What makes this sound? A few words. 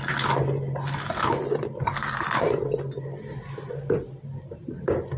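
squishy toy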